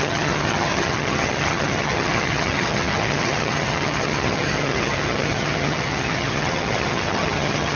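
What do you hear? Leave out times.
Small mountain stream running fast over boulders and little cascades: a steady rush of water.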